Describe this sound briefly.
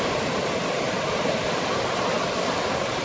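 Sea surf: small waves breaking and washing up onto a sandy beach, a steady rushing noise with no distinct breaks.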